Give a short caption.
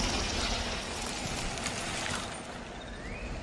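Outdoor nature ambience.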